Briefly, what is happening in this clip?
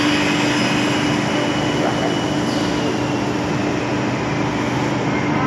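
Steady drone of plywood mill machinery around a hot press: a constant hum at one pitch over an even wash of machine noise.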